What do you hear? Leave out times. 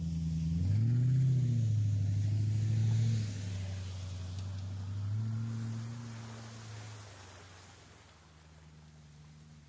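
2001 Mercedes ML430's V8 engine with the muffler and resonator deleted, pulling under throttle in surges.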